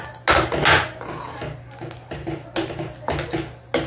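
A ladle stirring thick gravy in an aluminium pressure cooker, knocking and scraping against the pot's sides; two loud knocks about half a second and a second in, then softer knocks at irregular intervals.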